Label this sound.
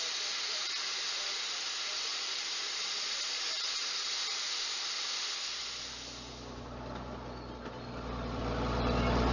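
steam hiss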